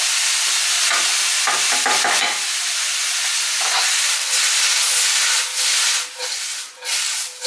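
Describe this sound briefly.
Steady sizzle of food frying in hot oil, with a wooden spoon clacking and scraping against the pans as ground beef is broken up and zucchini noodles are stirred.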